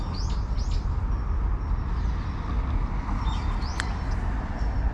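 Steady low outdoor rumble with a few short, high, falling bird chirps, twice in small clusters, and one sharp click about four seconds in.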